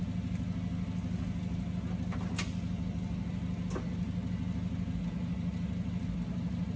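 An engine idling steadily, with two short clicks about two and a half and four seconds in.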